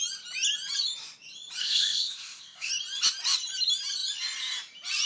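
Rainbow lorikeets chattering with rapid, high-pitched squawks and chirps, then a longer, rasping screech near the end. A single sharp click about halfway through.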